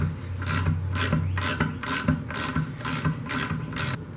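Hand socket ratchet clicking in repeated back-strokes, about two a second, as the bolts of an outboard lower unit's water pump cover are backed out.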